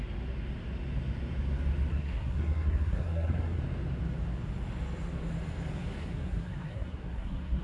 Koluszki, Poland - viaduct
Under the viaduct, 3rd World Listening Day.
18 July 2012